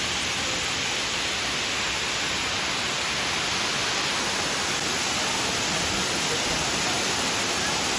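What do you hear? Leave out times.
Amicalola Falls, a tall cascading waterfall, with its water rushing in a steady, even, soothing hiss.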